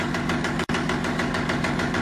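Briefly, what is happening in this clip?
VH-500 pneumatic railcar shaker clamped to a hopper car, vibrating the car body with a rapid, even knocking over a steady hum while bulk powder unloads.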